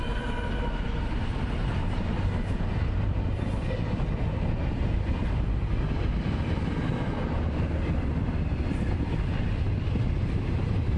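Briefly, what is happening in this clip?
Container wagons of a long intermodal freight train rolling past close by: a steady, loud rumble of wheels on rail.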